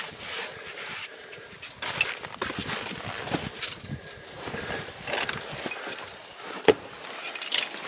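A hiker scrambling up through a narrow rock crevice: irregular scrapes, shuffles and knocks of shoes, hands and pack against rock, with one sharp knock about six and a half seconds in.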